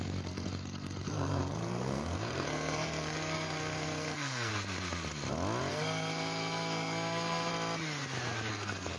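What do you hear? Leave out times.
A 23cc two-stroke brush cutter engine running and being throttled.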